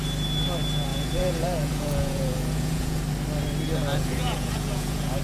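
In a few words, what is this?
distant voices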